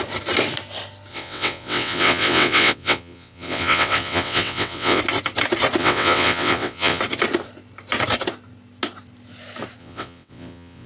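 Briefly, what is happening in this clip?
Ginger and garlic grated by hand on a flat stainless steel grater.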